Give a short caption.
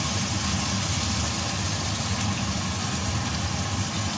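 Chicken in soy sauce and vinegar sizzling steadily in a stainless steel pot on a gas burner, over a steady low hum.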